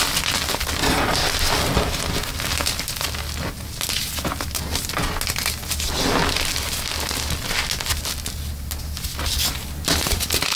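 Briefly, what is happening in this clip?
Gym chalk crunching and crumbling in the hands: fingers dig through a pile of powder and chunks and break dyed chalk blocks apart, giving many sharp crackling snaps, thicker in a few spells.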